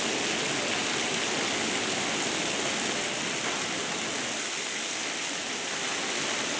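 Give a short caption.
Steady, loud rush of running water from the aqua park's slides and spray features, an even hiss with no separate splashes.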